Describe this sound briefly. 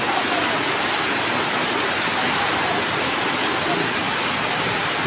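Heavy rain pouring down steadily, a dense even hiss with no breaks.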